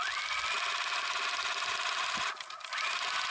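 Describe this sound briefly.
Bernina electric sewing machine stitching quilt binding in several short runs.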